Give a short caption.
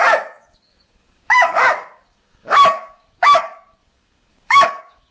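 Border collie barking over and over.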